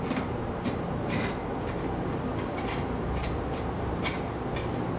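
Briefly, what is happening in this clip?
Irregular metallic clicks and clinks as the threaded steering tie rod and its rod end on a steel wagon frame are handled and adjusted to correct the wheel alignment, over a steady background hum.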